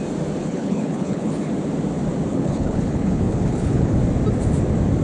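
Steady rush of ocean surf with wind noise on the microphone.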